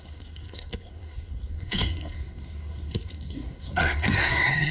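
A rooster crows about four seconds in, a loud call held at a steady pitch. Before it there are a couple of sharp clicks.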